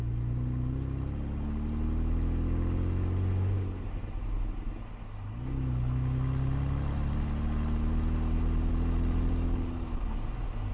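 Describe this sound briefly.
Jeep Wrangler JKU's 3.6-litre Pentastar V6 running through an aFe 3-inch catback exhaust.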